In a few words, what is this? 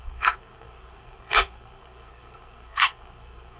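click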